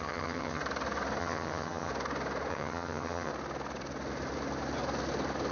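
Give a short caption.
Police helicopter hovering low and coming down to land, a steady rotor and turbine drone.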